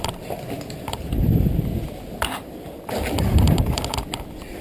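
Someone moving over rubble and broken concrete: scuffing steps and small knocks, with two heavier low thumps about a second and a half and three and a half seconds in, and a sharp click between them.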